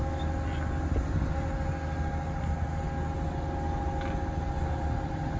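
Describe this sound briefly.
Diesel power pack of a Mammoet self-propelled trailer running steadily, with a steady whine over the engine, under heavy wind rumble on the phone's microphone.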